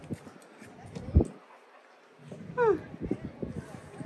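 A few faint clicks and one sharp thump about one and a half seconds in, then a brief quiet stretch.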